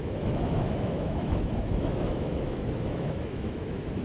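Wind buffeting the microphone: a steady low rumble that rises and falls in irregular gusts.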